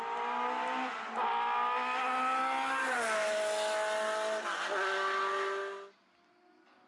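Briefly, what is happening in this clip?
Historic sports-prototype race car engine revving hard as the car accelerates past, its note climbing through the gears with quick upshifts. Two loud passes each end in a sudden cut.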